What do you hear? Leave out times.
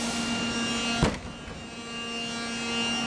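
Steady mechanical hum with a droning tone, broken by a few sharp thumps on a green HDPE plastic bike box under a drop and stand-on load test.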